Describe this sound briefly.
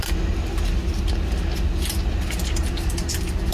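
Protective plastic film being peeled off a wireless-microphone charging case, with faint scattered crinkles and small plastic clicks.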